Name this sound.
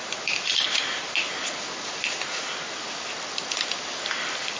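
hand tools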